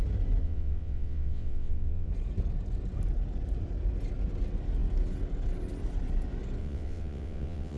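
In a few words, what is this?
vehicle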